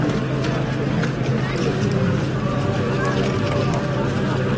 Lithuania, Kernave, Festival of Experimental Archaeology
18th International Festival of Experimental Archaeology „DAYS OF LIVE ARCHAEOLOGY IN KERNAVĖ“